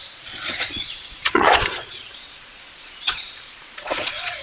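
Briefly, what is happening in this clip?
Close-up eating sounds: a man chewing and crunching mouthfuls of red ants.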